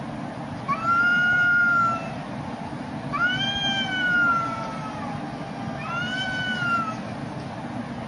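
Cat yowling, the drawn-out caterwaul of cats facing off in a fight: three long wails, each rising quickly and then sliding slowly down in pitch.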